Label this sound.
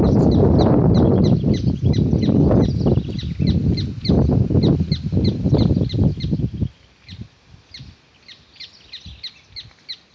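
bird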